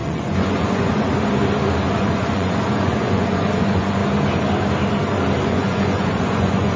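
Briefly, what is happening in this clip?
Steady, loud engine drone with a constant low hum, from vehicle and aircraft machinery running during a C-17 cargo loading.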